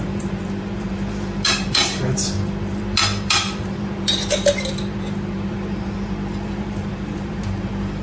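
Kitchenware clinking: two pairs of sharp clinks of glass or crockery and cutlery, then three lighter taps, over a steady low hum.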